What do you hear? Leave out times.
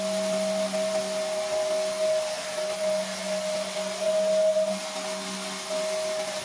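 Angle grinder running free with a steady high whine.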